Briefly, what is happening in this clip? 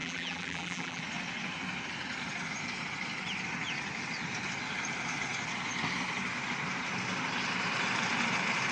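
New Holland self-propelled windrower running steadily as it mows, its engine and cutting header making one continuous machine noise that grows gradually louder as the machine comes closer.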